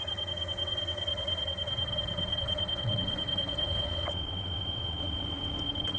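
Construction laser receiver on a grade rod beeping rapidly, then holding a steady tone for about two seconds from about four seconds in, which marks the drain sitting at the laser's set height, before it goes back to beeping. Under it a cordless drill runs, turning the adjustable patio drain's screw down, and stops with a click just after the steady tone starts.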